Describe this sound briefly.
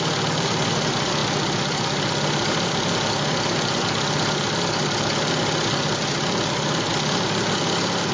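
Small 100cc quad ATV engine idling steadily while its carburetor and throttle cable are adjusted.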